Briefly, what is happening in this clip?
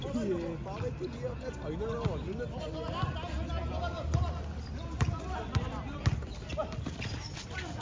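Basketball bouncing and being dribbled on an outdoor concrete court, with repeated sharp knocks, under steady shouting and chatter from players and spectators.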